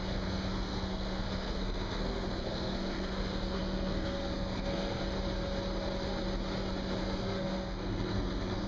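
Loud, steady boiler-room machinery noise, around 91 dB: a constant roar with a strong low hum and a fainter, higher steady whine running through it.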